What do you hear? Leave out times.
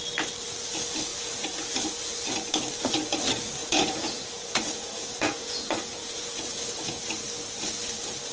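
Chopped vegetables sizzling in oil in a nonstick pan while a plastic spatula stirs them, with a steady hiss and irregular scrapes and knocks of the spatula against the pan.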